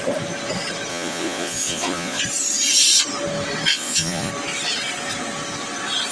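Rustling and scraping handling noise as the phone is moved against plasterboard and the metal frame, with a louder scrape about two seconds in and a faint steady hum underneath.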